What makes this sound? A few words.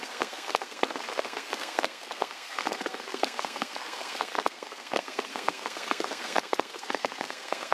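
rain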